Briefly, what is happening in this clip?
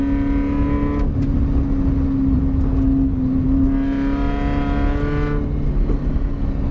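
Mazda Miata's 1.6-litre four-cylinder engine heard from inside the cabin under hard driving, its pitch climbing and falling again and again as the driver accelerates, lifts and shifts gears, with steady tyre and road noise underneath.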